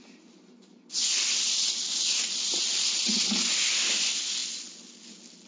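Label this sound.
bedding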